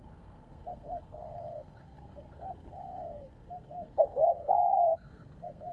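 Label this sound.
spotted dove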